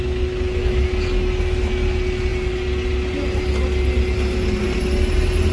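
Volvo B5LH diesel-electric hybrid bus drivetrain running steadily, heard inside the passenger cabin: a low rumble with a constant steady tone over it.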